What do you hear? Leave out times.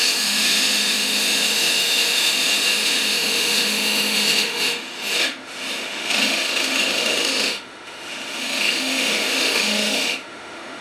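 A gouge cutting into a spinning segmented wood blank on a lathe: a rough scraping rush of wood being shaved away.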